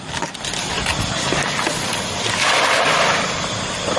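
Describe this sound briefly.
Cast net being readied and thrown over a river: scattered light rustles and knocks of the net over a steady rush of water.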